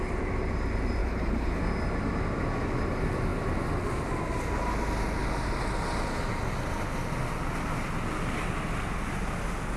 A boat going out the Varennes-Sur-Seine sluice. In first, the doors opening ; after the boat is passing by on the Seine river. The boat is called Odysseus. Shipmasters are Françoise and Martial.
La Grande-Paroisse, France